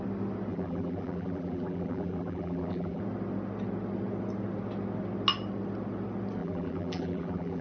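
A metal spoon clinks sharply against a ceramic bowl once, about halfway through, with a few fainter taps, over a steady low electrical hum.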